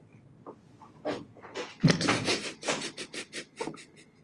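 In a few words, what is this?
laughter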